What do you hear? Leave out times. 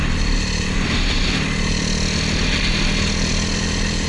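Honda ATC70 mini three-wheeler's swapped-in 125cc single-cylinder four-stroke pit-bike engine running under way at cruising speed, its pitch shifting now and then.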